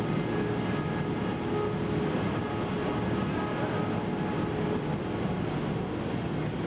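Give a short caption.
Factory machinery on a hide-processing line running steadily: a loud, continuous din of conveyors and machines with a steady low hum.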